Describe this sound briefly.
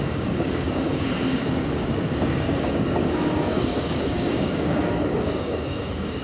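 Amtrak passenger train cars rolling past at a grade crossing with a steady rumble of wheels on rail.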